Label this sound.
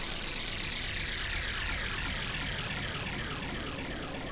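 drone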